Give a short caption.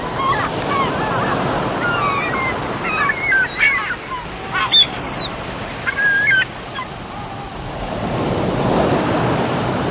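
Ocean surf: waves breaking and washing in, swelling and fading slowly.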